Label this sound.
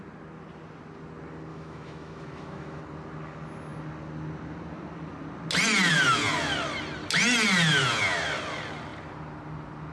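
hydraulic pump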